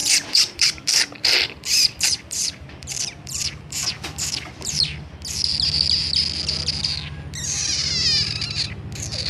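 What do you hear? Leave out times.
A steady high-pitched insect drone, broken off abruptly a few times.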